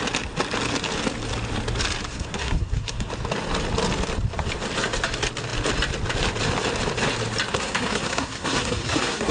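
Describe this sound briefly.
Lump charcoal pouring from a paper bag into a metal chimney starter.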